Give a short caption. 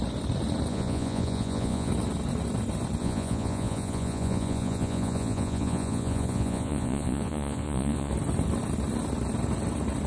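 Gas blow torch burning with a steady hiss, its flame heating a brass solder-on nipple on a motorcycle throttle cable.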